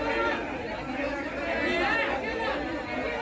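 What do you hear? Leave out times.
Several people talking over one another around a vehicle, an unintelligible hubbub of voices.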